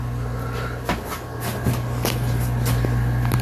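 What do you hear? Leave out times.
Monte Carlo mini ceiling fan running with a steady low motor hum.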